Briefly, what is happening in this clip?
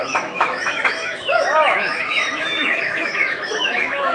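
White-rumped shamas (murai batu) singing: a busy, varied run of quick chirps, trills and whistles with no pause.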